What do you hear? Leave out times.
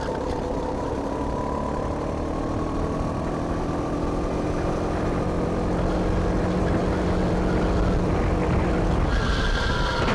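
Racing kart's engine heard from on board at full throttle.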